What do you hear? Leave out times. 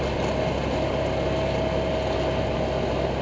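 Off-road vehicle engine running steadily while riding a dirt trail.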